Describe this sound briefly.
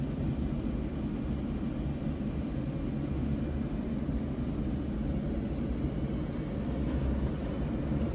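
Scania R truck's diesel engine idling steadily, heard from inside the cab as a low, even hum.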